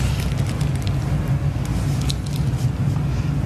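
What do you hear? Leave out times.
A steady low hum.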